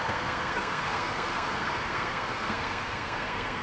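Steady, even car-cabin noise of a car rolling slowly, with no distinct events.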